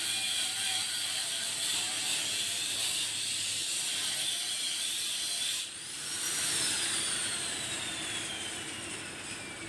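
Handheld angle grinder grinding into the sheet-metal fender of a bus, a steady harsh grinding. About five and a half seconds in it is switched off, and its whine falls steadily over the next five seconds as the disc spins down.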